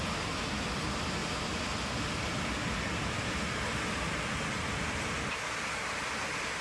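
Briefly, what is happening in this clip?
Loud, steady rushing roar inside an airliner cabin: air noise and engine noise from a plane flying with a hole torn in the side of its fuselage.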